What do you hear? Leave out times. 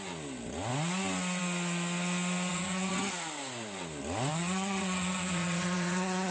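Bench-mounted two-stroke chainsaw at full throttle cutting branches.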